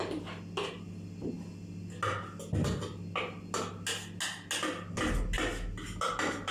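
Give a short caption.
A spoon clinking and scraping against small glass jars as chopped green garlic is packed in.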